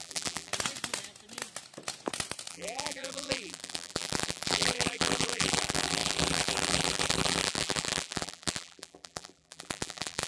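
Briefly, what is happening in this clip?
Aerial fireworks crackling in long runs of rapid, dense pops, with stretches of steady hiss between the bursts.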